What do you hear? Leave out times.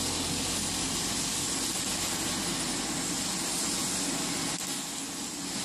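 Hidromek HMK300LC-3 crawler excavator's diesel engine running under working load, its note shifting up and down.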